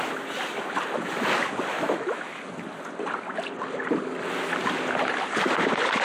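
Wind on the microphone and water lapping against an anchored fishing kayak, with scattered small knocks and ticks, a few more of them near the end.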